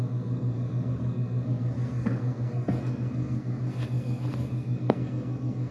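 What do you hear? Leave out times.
A steady low mechanical hum with a fast, even pulse, with a few faint clicks over it.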